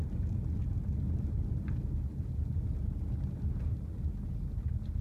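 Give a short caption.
Car driving on a rough gravel road, heard from inside the cabin: a steady low rumble of tyres and engine with a few faint clicks.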